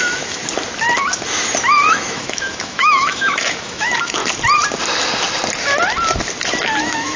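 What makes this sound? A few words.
puppy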